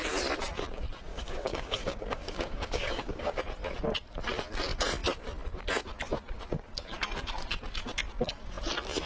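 A person biting and chewing grilled green chillies and skewered meat close to a clip-on microphone: a dense, continuous run of chewing clicks and smacks.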